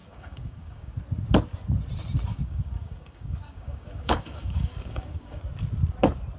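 Sledgehammer blows striking a cement-block wall being knocked down, four sharp hits about two to three seconds apart.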